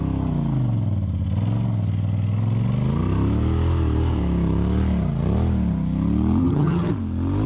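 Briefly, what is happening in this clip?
Side-by-side UTV engine running under load while rock crawling, its pitch rising and falling with repeated short throttle pulls as it works over the ledges.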